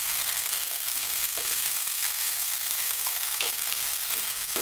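Chopped onion, garlic and ginger sizzling in hot oil in a nonstick frying pan while a wooden spatula stirs them: a steady hiss with a few brief clicks.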